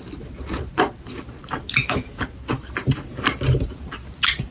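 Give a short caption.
Close-miked chewing of pan-fried hotteok with vanilla ice cream: quiet mouth sounds, with short, irregular clicks throughout.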